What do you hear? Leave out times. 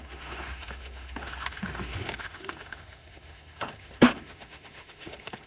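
Dirt and gravel being tipped from a plastic bucket into a wooden sifting screen.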